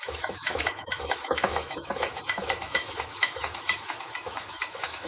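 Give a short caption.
Long thin wooden rolling pin (oklava) rolling out lavash dough on a floured glass tray, making rapid, uneven clicks and taps of wood on glass. The tapping pauses briefly.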